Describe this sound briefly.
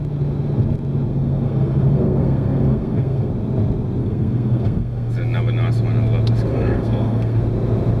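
Renault Mégane RS 250's turbocharged 2.0-litre four-cylinder engine heard from inside the cabin while driving along a winding road.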